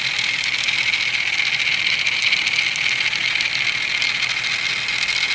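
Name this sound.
model train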